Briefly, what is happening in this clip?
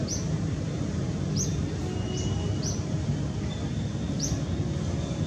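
About five short, high-pitched animal chirps at irregular intervals over a steady outdoor background hiss.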